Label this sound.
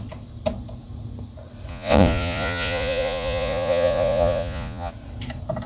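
electric screwdriver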